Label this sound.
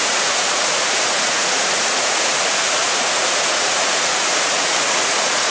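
waterfall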